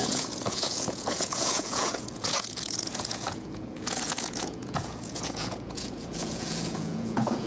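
Plastic-wrapped trading card packs and their boxes being handled and stacked on a table: crinkling and crackling of the wrappers, with small knocks as they are set down.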